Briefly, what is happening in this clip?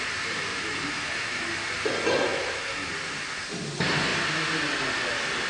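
Steady hiss from the steam heating of a stirred cheese vat's jacket while the curd and whey are warmed.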